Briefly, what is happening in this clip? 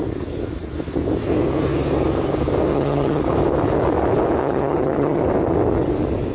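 Wind buffeting the microphone over the steady rumble of a vehicle moving along the road at a runner's pace.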